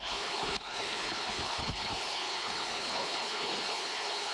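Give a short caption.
A small electric motor with a fan running steadily, with a whining rush.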